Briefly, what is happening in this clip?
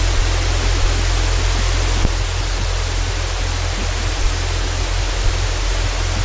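Loud, steady static hiss with a low electrical hum, from the livecam's audio feed.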